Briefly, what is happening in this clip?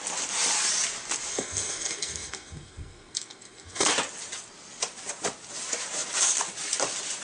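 A cardboard shipping box being torn and cut open by hand.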